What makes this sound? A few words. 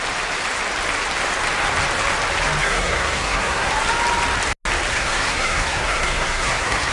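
audience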